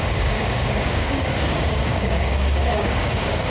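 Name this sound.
knocking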